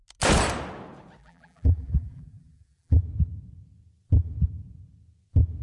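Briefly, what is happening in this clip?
Birds chirping.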